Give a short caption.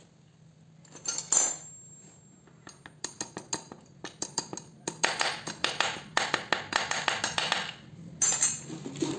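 Hand work on a chainsaw's crankcase: small metal parts and tools clicking and clinking.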